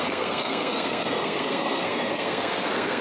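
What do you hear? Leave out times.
Steady outdoor background hiss, starting after a moment of silence, with faint scattered bird chirps.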